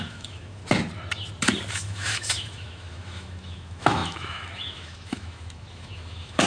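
Batoning: a piece of scrap wood striking the spine of a survival knife lodged in the end of an upright 2x4, splitting it. About six sharp wooden knocks, spaced unevenly, some harder than others.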